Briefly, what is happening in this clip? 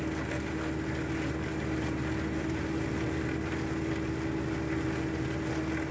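Tractor engine running steadily under load, driving a flail mower as it cuts grass: a constant, loud mechanical drone with a thin high tone over it.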